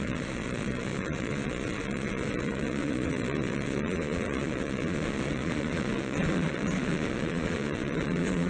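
EP09 electric locomotive hauling a passenger train as it pulls into the station: a steady rumble of the train rolling past, with a low steady hum, growing gradually louder toward the end.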